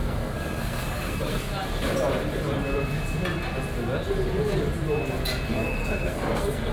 Bielefeld, Hauptbahnhof, main station. noisy atmosphere at MacDonalds, beeping sounds all over.
(tech note: Olympus LS5, OKM2+A3, binaural)